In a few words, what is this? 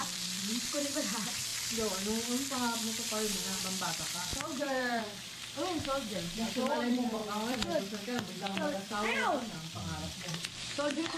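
grill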